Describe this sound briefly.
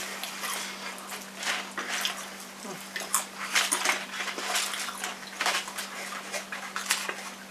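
Close-miked eating sounds: chewing, lip smacks and the irregular clicks and rustles of fries, burgers and cardboard food boxes being handled, over a steady low electrical hum.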